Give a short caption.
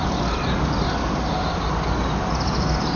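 Outdoor ambience.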